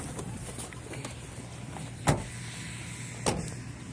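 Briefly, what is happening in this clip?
Scattered clicks and knocks.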